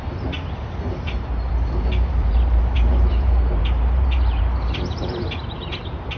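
Small birds chirping, short high chips repeating about every half second, with a quick run of falling notes near the end. Beneath them a low rumble swells in the middle and is the loudest sound.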